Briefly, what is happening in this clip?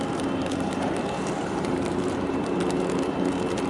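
Steady mechanical drone of a large container ship under way, with a faint low hum from its engines and machinery.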